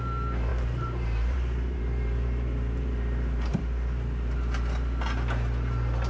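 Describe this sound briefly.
Diesel engine of the heavy equipment working the Beak concrete-removal attachment, running steadily while concrete slabs are pried up and loaded. Intermittent reversing beeps come in several short runs, and a few sharp knocks of concrete can be heard.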